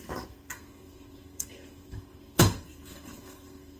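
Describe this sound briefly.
Kitchen counter work: a few separate clicks and knocks of dishes and utensils being handled on the counter and cutting board.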